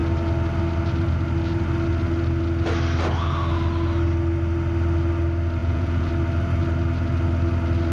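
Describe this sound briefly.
Robin DR400 light aircraft's piston engine and propeller droning steadily, heard from inside the cockpit in flight.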